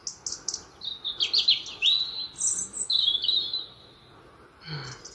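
A songbird singing: a run of high, thin notes and quick falling whistles for about four seconds, then a short call near the end.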